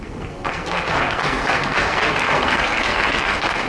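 An audience applauding: a few scattered claps, then full applause from about half a second in.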